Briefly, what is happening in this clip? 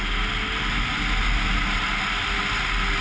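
Arctic Cat Crossfire 1000 snowmobile's two-stroke twin running at trail speed under a steady rushing noise, its pitch drifting up and down with the throttle.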